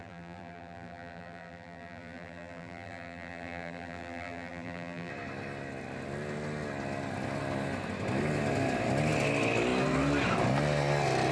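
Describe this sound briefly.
Off-road motorcycle engines revving and easing off with the throttle while riding over a rocky trail.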